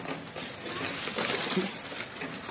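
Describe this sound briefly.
Scuffling and rustling of a German shepherd and its puppies moving on loose rubble and debris.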